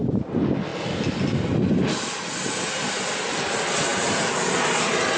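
Oxy-fuel torch flame hissing as it heats a steel scraper-pan sideboard to shrink it. A steady, full hiss starts abruptly about one and a half seconds in, after some lower, uneven noise.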